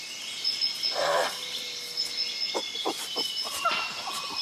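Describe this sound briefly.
Wildlife ambience: assorted animal and bird calls, with whistles that slide down in pitch, short chirps, and a steady high pulsing tone.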